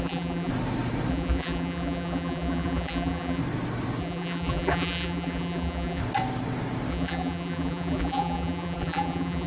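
Relays inside a Wi-Fi smart power strip clicking as its outlets are switched on and off from a phone app: seven sharp single clicks at uneven intervals, the last four each with a short ringing tail.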